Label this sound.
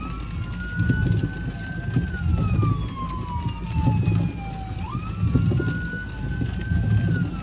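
siren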